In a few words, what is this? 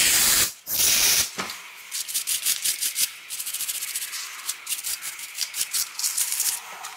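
spray can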